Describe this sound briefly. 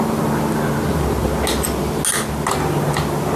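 Small metallic clicks and clinks of an Allen key working in the clamp bolts of an e-bike handlebar stem as the bolts are slackened.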